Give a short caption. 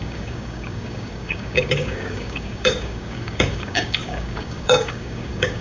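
Close-up eating sounds of spaghetti: chewing and wet mouth noises as noodles are sucked in, heard as scattered short sounds.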